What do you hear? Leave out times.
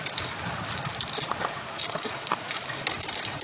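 Loose pearls clicking as they are picked out of an opened mussel and dropped one by one into a mussel-shell dish.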